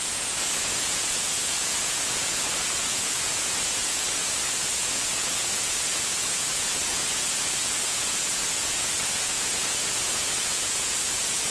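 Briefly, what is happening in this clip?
Steady, loud, high-pitched hiss of air rushing past a camera mounted under an aircraft's wing in flight.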